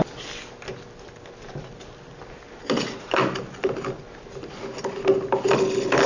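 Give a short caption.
Plastic compression fitting and black poly pipe being worked by hand: scrapes, creaks and rattles as the pipe is pushed into the fitting and the collar is screwed on. The sounds come in a few short bursts.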